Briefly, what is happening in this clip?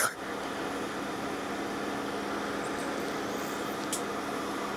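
A steady mechanical hum, like a motor running, holding the same pitch throughout, with a few faint clicks scattered over it.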